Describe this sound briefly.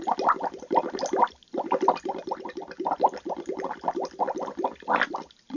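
Water bubbling: a dense stream of bubbles making quick rising blips, with a few short pauses.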